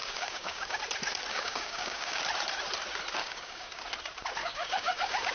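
Racing pigeons in a loft: a steady, busy mix of many short chirps, squeaks and clicks, with a run of short rising chirps about four and a half seconds in.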